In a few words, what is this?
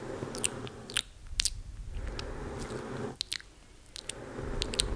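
makeup brush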